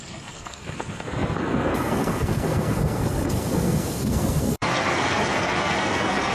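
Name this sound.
hailstorm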